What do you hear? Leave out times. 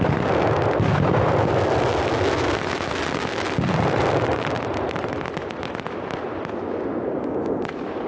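A 200 mm (8-inch) aerial firework shell.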